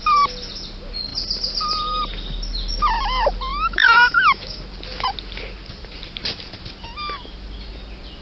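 Red fox cubs whining and squealing as they play-fight: a string of short, high-pitched calls, busiest about two and a half to four and a half seconds in and sparser after.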